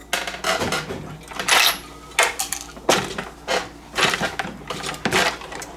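Dillon 1100 progressive reloading press being worked by hand, cycling a 9mm case through its stations: an irregular run of sharp metallic clicks and clinks, one louder clack about one and a half seconds in.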